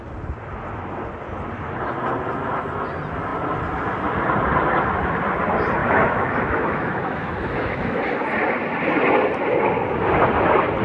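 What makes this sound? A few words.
jet aircraft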